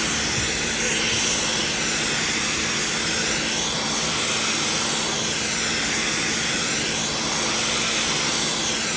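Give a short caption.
Quick 861DW hot-air rework station blowing a steady rush of hot air with a faint low hum, swelling and easing slightly, as it heats a phone's glass screen to soften the adhesive for removal.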